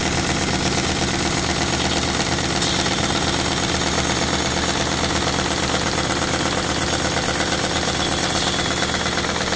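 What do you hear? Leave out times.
O B Bolton triple expansion steam engine running steadily under steam, its moving parts giving a rapid, even mechanical beat.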